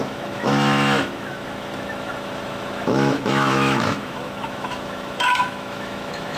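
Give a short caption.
Gison GPW-4500 pneumatic air hammer buzzing in short bursts as it chisels ceramic tiles loose, the note dipping as each burst starts and stops. There are three bursts.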